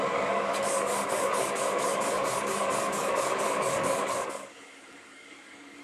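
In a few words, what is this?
hand sanding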